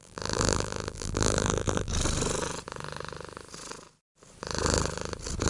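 A domestic cat purring, swelling and fading with each breath, with a short break about four seconds in.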